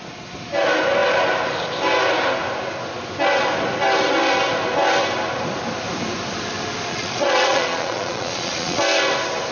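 Nathan K5HL five-chime air horn on an approaching GE AC44CW diesel locomotive, sounding a series of long blasts with short gaps between them, a warning to the people standing beside the track.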